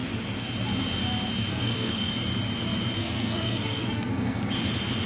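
Small DC motor of a bottled-water electric pump running steadily with its pump head removed, a constant hum with a thin high whine over it. A brief hiss about four seconds in.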